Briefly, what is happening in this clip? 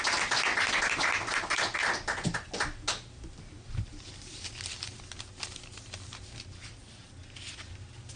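Small audience applauding.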